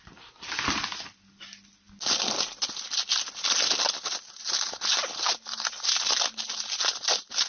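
Plastic cling-film wrapping and mailer bag crinkling and rustling as a wrapped parcel is handled and unwrapped by hand: a few soft rustles at first, then dense, crackly crinkling from about two and a half seconds in.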